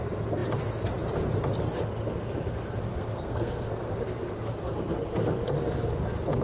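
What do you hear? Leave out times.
E231 series electric commuter train running along the track, heard from inside the front car: a steady rumble of wheels on rail with occasional sharp clicks.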